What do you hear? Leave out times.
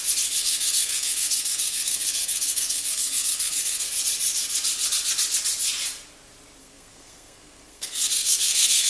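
Dry sandpaper rubbed rapidly back and forth by hand over the hardened steel blade of a Damascus and wootz san mai kitchen knife, polishing off the black scale.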